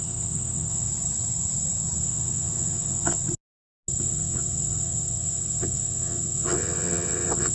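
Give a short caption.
Insects droning in a steady, high-pitched tone over a low rumble of outdoor ambience.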